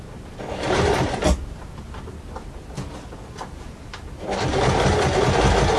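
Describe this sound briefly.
Domestic electric sewing machine stitching a zipper tape to fabric with a zipper foot. It runs in stop-start spurts.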